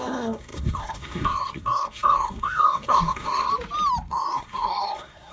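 Young lurcher puppies, about six weeks old, whimpering. A falling whine at the start is followed by a string of short, high whimpers, about two or three a second.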